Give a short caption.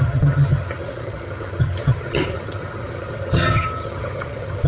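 A handful of short knocks and low bumps.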